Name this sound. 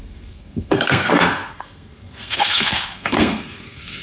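pouring glitter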